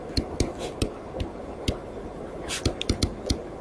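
Stylus tip tapping and scratching on a tablet screen while words are handwritten: a string of faint, sharp clicks, a few a second, with a short scratch of the tip late on.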